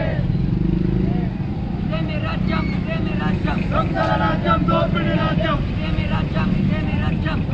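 Protesters' voices shouting from about two seconds in, over a steady low rumble of a bus engine idling.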